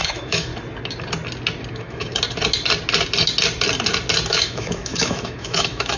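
Small metallic clicks and ticks from bolts and washers being threaded by hand into a steel foot-rest bracket, a few near the start and a quick run in the middle.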